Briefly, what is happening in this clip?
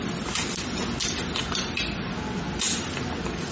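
Eating sounds of a person gnawing a braised pig tail.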